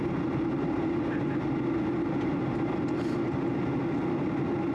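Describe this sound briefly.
Steady cabin drone of a Boeing 737-800 in flight, the hum of its CFM56-7B engines and the airflow heard from a window seat over the wing.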